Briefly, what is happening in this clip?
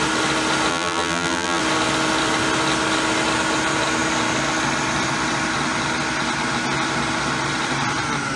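Ninja countertop blender running at full speed, grinding a cup of oatmeal into oat flour.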